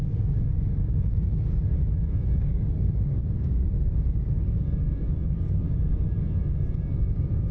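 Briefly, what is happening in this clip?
Embraer E190 takeoff roll heard from inside the cabin.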